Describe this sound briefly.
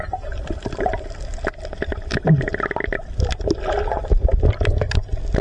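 Seawater sloshing and gurgling around a camera held at the surface and dipped under, heard as muffled underwater noise with a low rumble and many sharp clicks.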